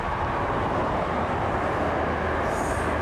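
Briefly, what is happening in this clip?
Continuous tyre-and-engine noise of heavy multi-lane highway traffic. An MBTA Commuter Rail train approaches on the tracks alongside.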